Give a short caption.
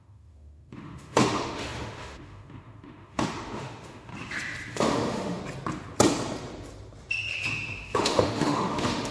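Tennis rally on an indoor court: a series of sharp ball strikes off rackets and bounces on the court, each echoing in a large hall, with short quiet gaps between points.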